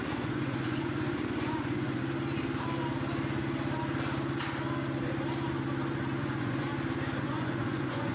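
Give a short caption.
Lifan 125cc single-cylinder four-stroke pit-bike engine idling steadily through a stock exhaust with spark arrestor.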